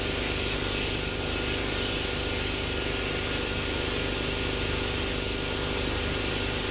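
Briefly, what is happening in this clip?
Hypertherm 65 plasma cutter on a CNC plasma table cutting steel plate: a loud, steady hiss of the plasma arc and air jet, with a steady hum underneath.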